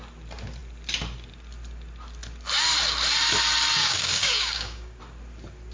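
Cordless electric screwdriver running for about two seconds, driving a screw into a radio-control car's plastic chassis; its whine dips slightly as it starts and then holds a steady pitch. A light click comes about a second before.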